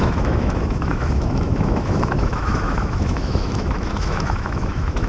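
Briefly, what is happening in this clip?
Mountain bike riding down a rocky, leaf-covered dirt trail: steady wind noise on the microphone, with scattered knocks and rattles as the bike runs over rocks and bumps.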